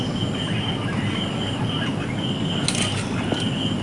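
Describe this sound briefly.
An insect chirping steadily in a fast, evenly spaced high-pitched pulse, over low background noise.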